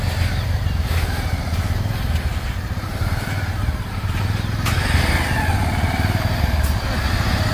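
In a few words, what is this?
motorcycle engine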